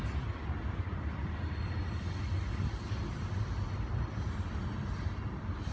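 Freight train of coal gondola cars rolling past: a steady low rumble of steel wheels on the rails.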